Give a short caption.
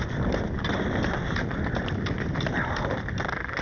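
Cross-country skis sliding and scraping along a groomed snow track, a continuous rough hiss with scattered sharp clicks.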